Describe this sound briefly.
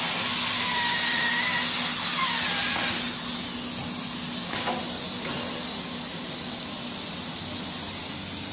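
DR-T300A PVC hot-air welding machine running as it welds PVC fabric into a cone: a loud steady hiss of hot air, with a low hum and a machine whine that wavers in pitch.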